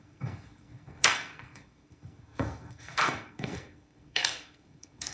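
Scattered kitchen knocks and clunks, about half a dozen, the loudest about a second in, as a jar of mayonnaise is fetched and handled.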